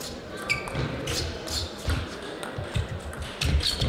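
Table tennis rally: a quick run of sharp clicks as the ball is struck by the bats and bounces on the table, with the players' soft footwork thumps on the court floor between them.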